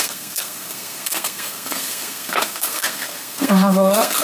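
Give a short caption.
Several short bursts of crackling and rustling as a trading-card pack wrapper is torn open and the cards handled.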